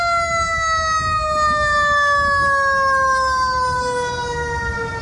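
Fire engine siren: its pitch has just jumped up, then falls slowly and steadily for about five seconds before jumping up again at the end.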